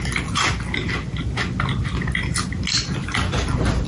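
Spicy cheese balls being bitten and chewed: faint, irregular crunches.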